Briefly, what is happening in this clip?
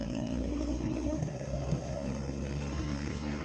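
Kawasaki Ninja ZX-6R's inline-four engine heard onboard, running at steady revs under a constant rush of wind noise.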